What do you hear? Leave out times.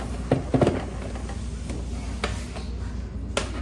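Scattered clicks and knocks of a plastic table fan's housing and wire guard being handled and set down on a workbench, over a steady low hum.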